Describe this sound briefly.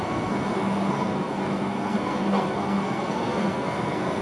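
Electric train's steady running noise heard from inside the driver's cab, with a constant low hum.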